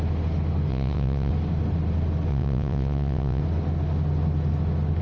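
Steady road and engine noise heard from inside a moving car's cabin: a low drone with an even hiss of tyres on the road.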